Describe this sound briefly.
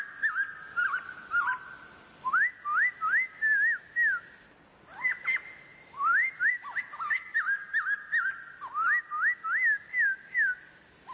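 White-crested laughingthrush singing: loud, repeated phrases of quick rising whistled notes, several to a phrase.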